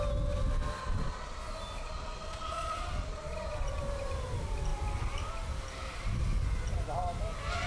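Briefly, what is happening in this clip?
Racing quadcopters' electric motors and propellers whining steadily, the pitch drifting slowly up and down with throttle.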